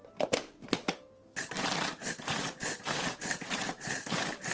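A few sharp knocks, then from about a second and a half in a hand-pulled string chopper whirring and clattering as its cord is yanked again and again. The blades spin up in pulses, about three a second, chopping acai, banana and yogurt.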